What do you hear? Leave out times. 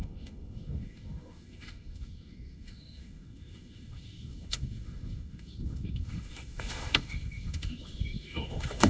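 Outdoor ambience aboard a small fishing boat: a steady low wind rumble on the microphone with water against the hull, broken by scattered light clicks and knocks.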